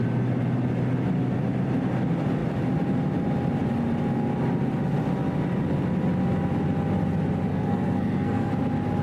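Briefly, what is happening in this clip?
Running noise heard inside a JR Central KiHa 75 diesel railcar under way.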